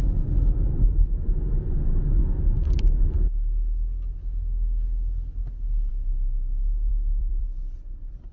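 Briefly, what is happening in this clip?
Car cabin road noise while driving at speed: a steady low rumble of tyres and engine.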